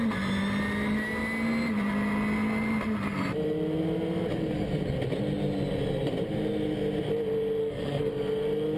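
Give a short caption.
Race-prepared Dacia Duster's engine at full throttle up a mountain road, climbing in pitch and dropping back at each gearshift.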